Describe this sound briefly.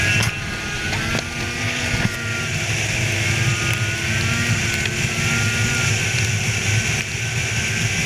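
Polaris snowmobile engine running at trail speed, its pitch rising and falling with the throttle, over a steady rush of wind.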